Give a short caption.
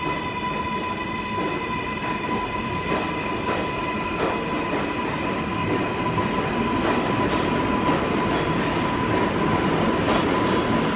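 R188 subway train accelerating out of a station.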